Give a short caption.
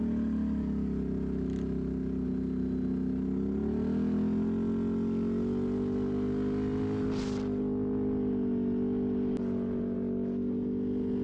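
ATV engine running under load at road speed, its pitch stepping up and down as the throttle and speed change.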